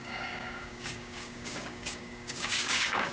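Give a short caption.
Hands working soft plasticine clay at a wooden work table.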